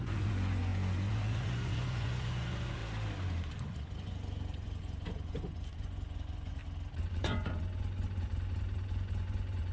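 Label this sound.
UTV engine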